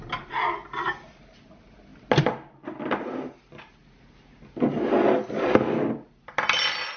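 Dishes and utensils clattering as they are handled and set down on a wooden kitchen worktop. The noises come in several separate bursts, with a sharp knock about two seconds in and a brief high rattle near the end.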